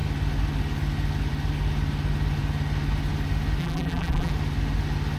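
Diesel engine idling steadily, a low even rumble with a constant hum.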